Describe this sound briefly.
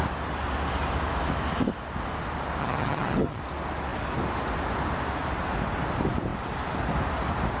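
Union Pacific freight train's boxcars rolling past, a steady rumble of steel wheels on rail under a low hum.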